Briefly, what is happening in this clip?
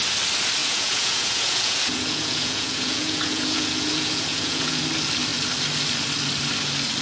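Chicken strips deep-frying in hot oil in a turkey-fryer pot: a steady sizzle.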